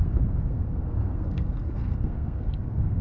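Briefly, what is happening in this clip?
Wind rumbling on the microphone over open water, steady and heaviest in the low end.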